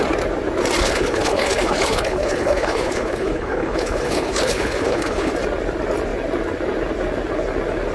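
Steady mechanical whir inside a car cabin, with a few short clicks between a half and two seconds in.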